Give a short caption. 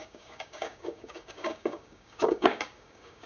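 Light wooden clicks, taps and rubbing as a wooden sake box and a ukulele are handled.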